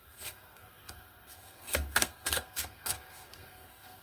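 Cards from a plaid-backed tarot deck being handled and laid down on a table, making sharp papery snaps. One snap comes about half a second in, a quick run of five or six comes about two seconds in, and another comes at the end.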